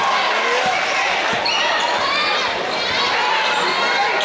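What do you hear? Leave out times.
A basketball being dribbled and bounced on a hardwood gym floor during game play, with a steady background of crowd voices in the gymnasium.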